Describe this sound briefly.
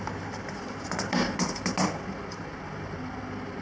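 Hands handling a tablet in its folio case, its stylus and a detachable white keyboard on a desk: scattered light clicks and taps.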